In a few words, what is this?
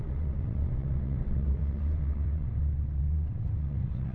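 car engine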